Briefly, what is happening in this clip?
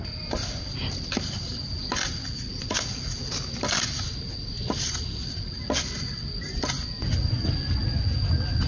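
A steady high insect drone runs throughout.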